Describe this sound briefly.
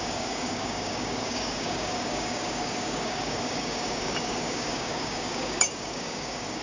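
Steady hum of machine-shop machinery.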